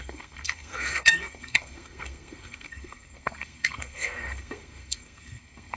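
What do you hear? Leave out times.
Close-miked eating sounds: wet chewing of chewy tapioca balls (bakso aci) and a wooden spoon clicking and scraping against the bowl.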